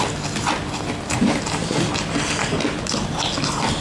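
Crunching and chewing of a crumbly, crystal-crusted purple sweet being bitten and eaten: a quick, irregular run of crisp crackles.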